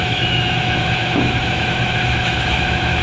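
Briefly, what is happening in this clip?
Steady room background hum and hiss, with a faint constant tone and no distinct event.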